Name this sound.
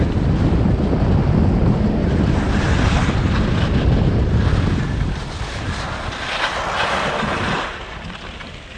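skis on snow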